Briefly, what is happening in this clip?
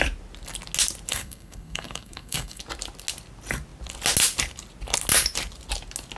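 Fingers poking and pressing into a thick white slime in a plastic tub, making irregular crackling pops and squelches.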